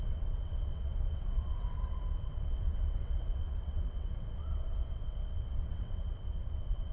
Stadtgarten, Köln - trains and tree crickets
radio aporee ::: field radio - an ongoing experiment and exploration of affective geographies and new practices in sound art and radio.
(Tascam iXJ2 / iphone, Primo EM172)